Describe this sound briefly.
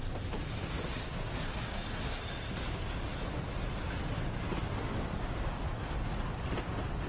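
Intermodal freight train cars, container and trailer flatcars, rolling past close by: a steady, loud rumble and clatter of steel wheels on the rails.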